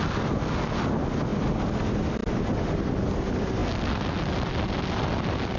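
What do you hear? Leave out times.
Kawasaki Ninja ZX-10R's inline-four engine running at steady road speed, its pitch drifting slowly up and down, under constant wind rush on the microphone.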